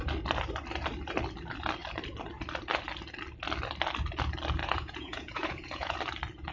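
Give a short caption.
Wind rumbling on the microphone, with a dense, irregular crackling patter over it throughout.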